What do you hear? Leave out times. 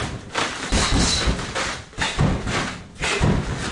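Boxing gloves and knees striking a free-standing heavy bag in quick combinations.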